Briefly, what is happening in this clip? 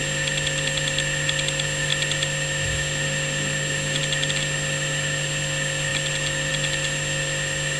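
A steady machine hum: a constant low drone with a higher steady tone over it, and faint rapid high ticking now and then.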